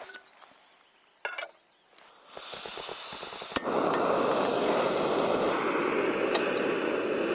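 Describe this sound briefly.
A run of clicks and knocks as camping gear is handled.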